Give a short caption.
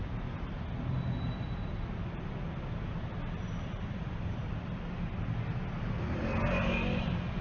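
City street traffic: cars, taxis and motorbikes idling and pulling away in a steady low hum of engines.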